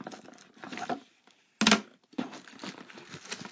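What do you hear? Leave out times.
A cardboard box being opened and unpacked by hand: cardboard rubbing and scraping, packing material crinkling, and a few sharp knocks.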